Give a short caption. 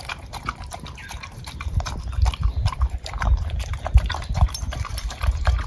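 Dog eating from a plastic bowl: a steady patter of wet licking and chewing clicks, with a few dull low thumps now and then.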